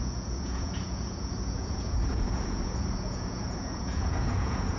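Crickets trilling: one steady, high-pitched, unbroken trill over a low background rumble.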